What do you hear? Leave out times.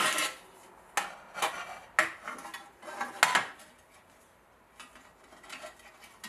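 Steel armour plates clinking, clanking and scraping as they are handled and worked on a metal bench.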